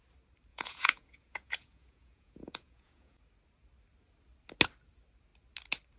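Plastic lipstick and lip balm tubes being handled: scattered sharp clicks and taps, the loudest about four and a half seconds in.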